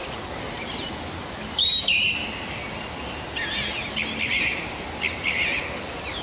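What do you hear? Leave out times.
Evening songbirds singing.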